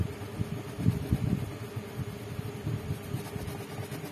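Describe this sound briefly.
Coloured pencil shading on paper: quick, irregular back-and-forth scratching strokes as green is laid into a drawing.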